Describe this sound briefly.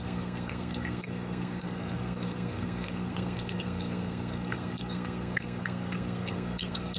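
Cat chewing and licking wet paté from a plate: faint, irregular wet clicks and smacks, over a steady low hum.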